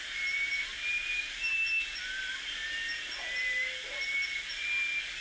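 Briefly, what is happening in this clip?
Early-morning rainforest ambience: birds calling over a steady high insect drone.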